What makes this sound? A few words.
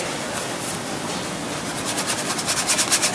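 paintbrush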